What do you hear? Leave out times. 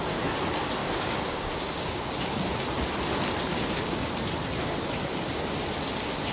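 Small sea waves breaking and washing up a sand and pebble beach: a steady surf hiss that rises and falls gently.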